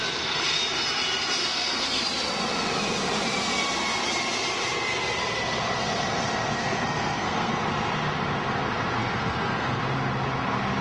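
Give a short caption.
A twin-engine jet airliner passes low on landing approach.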